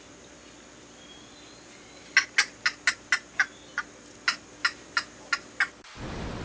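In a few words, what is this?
bird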